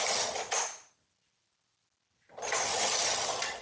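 Silver Reed knitting machine carriage pushed across the needle bed for two short-row passes, each a rasping slide of about a second and a half with one sharp click in it. The second pass starts about two and a half seconds in, after a silent pause.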